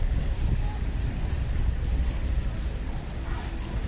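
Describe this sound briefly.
Outdoor background noise: a steady low rumble with a faint murmur of distant voices.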